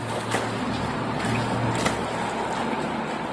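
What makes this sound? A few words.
river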